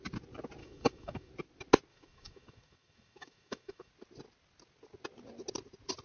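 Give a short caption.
Small clicks, taps and light scraping from parts of an antique mantel clock being handled on a workbench.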